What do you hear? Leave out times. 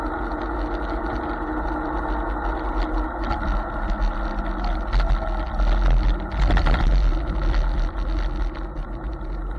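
Hiboy S2 Pro electric scooter riding along, its hub motor whining steadily over heavy wind and road rumble.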